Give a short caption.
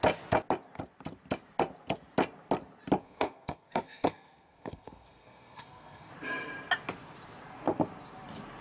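Wooden pestle pounding garlic and red chilies in a wooden mortar.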